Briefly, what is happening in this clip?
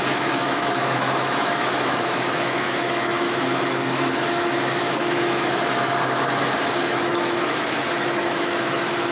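Hoover Dirt Finder Legacy upright vacuum running over carpet: a steady motor hum with a constant whine.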